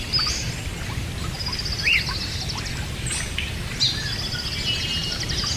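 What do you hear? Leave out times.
Many birds chirping, trilling and whistling in quick, overlapping high calls over a steady low background rumble.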